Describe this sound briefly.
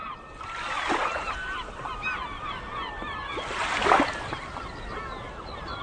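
A faint flock of birds calling, with many short goose-like honks and chatter overlapping.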